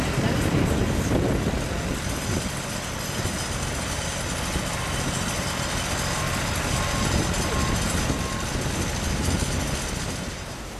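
Diesel engine of a backhoe loader running under load as it works, a steady low rumble with a dump truck's engine running alongside. A faint reversing alarm beeps evenly about halfway through.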